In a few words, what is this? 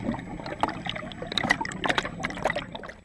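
water splashing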